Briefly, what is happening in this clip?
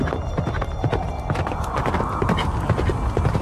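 Irregular clicks and knocks over a steady low rumble.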